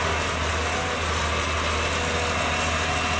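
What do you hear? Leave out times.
Caterpillar 320C excavator's six-cylinder diesel engine running steadily while the arm works through brush and trees.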